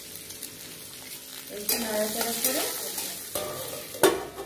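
Potato chunks frying in hot oil in a wok: a steady sizzle with fine crackle. A little after four seconds a steel plate is set over the wok as a lid with a single sharp clank.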